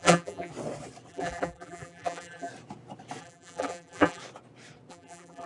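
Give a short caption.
Plastic snap clips of a Lenovo Ideapad 330's bottom cover clicking as they are unclipped by hand, with faint handling rustle between.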